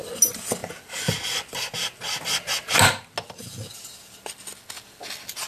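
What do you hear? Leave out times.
Knife blade shaving and scraping wood, carving the curve into the back of a wooden spoon.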